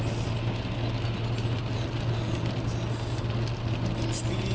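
Steady cabin noise of a car driving at motorway speed in the rain: a low engine and road drone with tyre noise on the wet surface.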